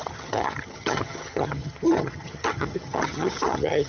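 Boots crunching on wet late-season ice while walking, about two steps a second.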